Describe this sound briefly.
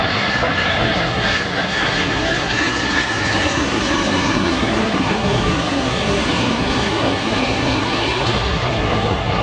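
Boeing 747-400's four turbofan engines on final approach, passing close by: a loud, steady jet roar with high fan whines.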